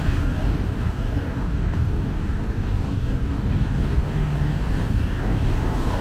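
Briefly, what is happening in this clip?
Street traffic on a wet road: a steady low rumble of engines and tyres on wet asphalt.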